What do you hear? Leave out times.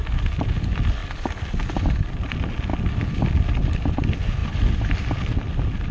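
Wind buffeting a helmet- or bike-mounted action camera's microphone as a mountain bike rides downhill, with a steady rumble and many small clicks and knocks from the bike rattling over a rough track.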